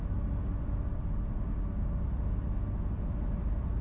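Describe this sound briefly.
Volvo B7TL double-decker bus under way, heard from the upper deck: the steady, loud drone of its six-cylinder diesel with a constant vacuum-cleaner-like whine on top, the 'hoover' sound, over road rumble.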